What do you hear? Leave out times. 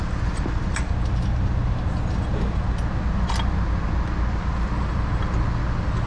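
A steady low hum.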